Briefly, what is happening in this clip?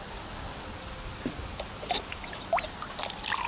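Grape juice being poured and trickling into plastic cups, with splashes as a cup is dipped into a large pot of juice, in several separate pours. A few sharp light knocks fall between the pours.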